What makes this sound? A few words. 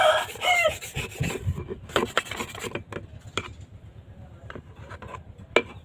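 scrub brush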